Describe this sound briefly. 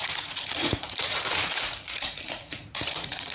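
Baking paper crinkling and rustling in quick, irregular bursts as it is folded and creased by hand, with a few faint sharp ticks.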